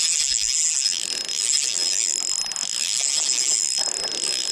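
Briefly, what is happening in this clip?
Shimano 1000-series spinning reel being cranked: a steady geared whir with a thin high whine, broken off by a few short pauses.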